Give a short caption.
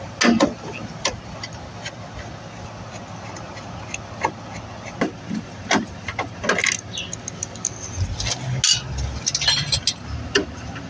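Hand screwdriver clicking and tapping as it works screws out of a flat-screen TV's plastic back cover: irregular sharp clicks, a few louder than the rest.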